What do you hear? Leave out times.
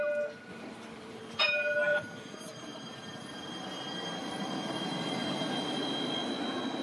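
Alstom Citadis low-floor tram.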